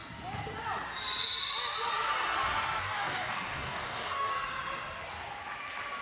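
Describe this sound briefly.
Basketball bouncing and thudding on a gym court during play, with voices calling out, all echoing in a large hall.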